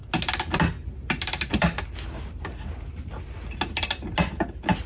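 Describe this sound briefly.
Ratchet head of a Harbor Freight torque wrench clicking in a run of short back-and-forth strokes, tightening the winch mount nuts to 33 ft-lbs.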